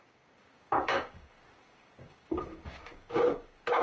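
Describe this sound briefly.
Small hammer tapping a wooden hand plane to set its blade: about nine short, light taps in pairs and threes.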